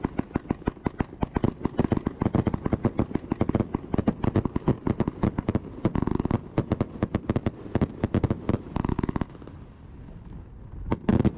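Hundred Grand 100-shot firework cake firing a rapid string of shots, several bangs a second for about ten seconds. After a short pause, a final few loud bangs come near the end.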